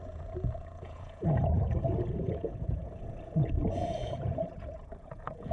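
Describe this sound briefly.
Scuba diver's regulator breathing underwater.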